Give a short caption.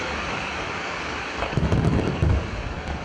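Wide starmine fireworks display firing fanned comets and mines in rapid succession: a dense, continuous crackling hiss.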